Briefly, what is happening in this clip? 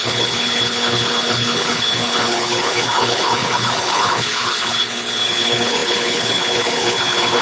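Angle grinder fitted with a rotary cutter bit, running with a high whine as it carves into a wooden board.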